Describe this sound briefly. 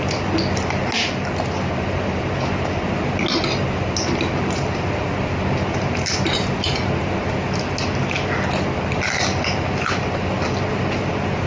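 A child eating spaghetti: scattered taps of a metal fork and spoon against a plastic plate, with soft chewing in between.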